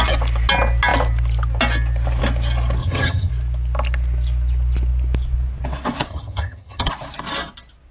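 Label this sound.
ladle stirring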